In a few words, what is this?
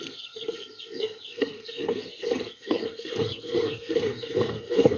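pump drill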